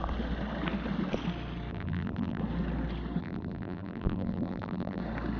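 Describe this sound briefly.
Small garden waterfall spilling into a pond: a steady rushing splash, heard with the camera at the water's surface.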